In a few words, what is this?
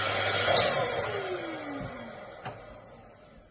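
balloon pump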